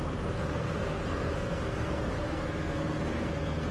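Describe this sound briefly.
Two-seat light aircraft's piston engine and propeller in flight, heard from inside the cockpit as a loud, steady drone that holds one pitch throughout.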